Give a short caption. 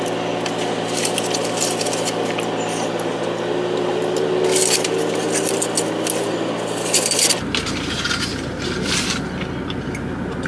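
Steady low room hum with scattered light clicks and scrapes of a meal being eaten.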